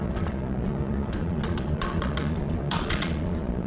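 Irregular small clicks and taps from handling a Riddell Speedflex face mask with a Shoc Zero G visor held on by visor clips, coming in short clusters, the sharpest about three seconds in.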